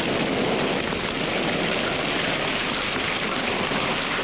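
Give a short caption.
A low rumble of thunder.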